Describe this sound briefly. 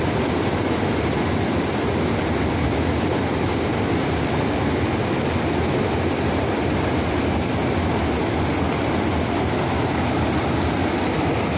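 River in flood after heavy rain, fast muddy water rushing over rocks with a steady, unbroken sound.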